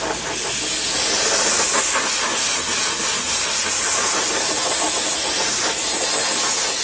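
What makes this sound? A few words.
spray gun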